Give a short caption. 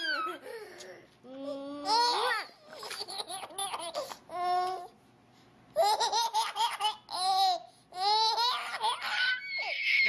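A baby laughing hard in repeated high-pitched bursts, with short pauses for breath between runs of laughter.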